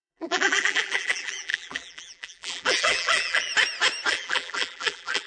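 Rapid, high-pitched laughter in two long runs, starting about half a second in, with a short break a little after two seconds.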